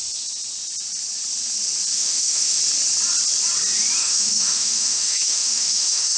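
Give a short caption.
Steady, high-pitched chorus of summer insects.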